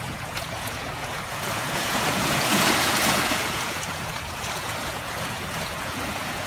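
Small sea waves washing in over rocks and pebbles at the shoreline, with one wave surging louder about two and a half seconds in. The sound fades out at the very end.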